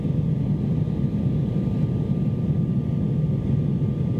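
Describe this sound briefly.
Steady jet airliner cabin noise in flight: a low, even rush of engine and airflow noise with a thin steady whine running through it.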